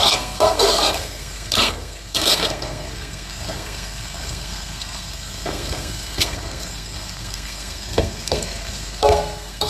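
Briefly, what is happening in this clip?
Metal spatula scraping and knocking against a wok in irregular strokes, with short metallic rings, as a stir-fry of kencur leaves, tempe and anchovies is turned over a steady low sizzle.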